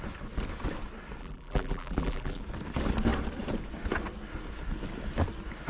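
Hardtail mountain bike ridden down a rough trail: wind rumbles on the camera microphone while the bike knocks and rattles over roots and rocks, with sharper knocks every second or so.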